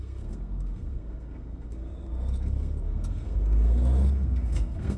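Low rumble with no voice over it, swelling about three and a half seconds in and easing again near the end.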